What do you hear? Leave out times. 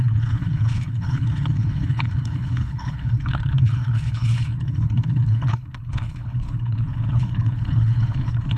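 Steady wind and tyre rumble from a mountain bike riding along a paved path, heard on a handlebar-mounted GoPro, with scattered rattling clicks from bumps.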